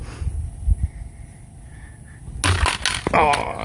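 A thrown frisbee strikes the pole and the plastic bottle on top of it: a quick run of sharp knocks about two and a half seconds in.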